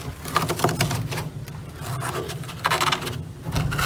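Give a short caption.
Hands pressing and rubbing a freshly glued foam panel into place inside a steel gun cabinet: soft, irregular rubbing and scratching, with a few short light knocks.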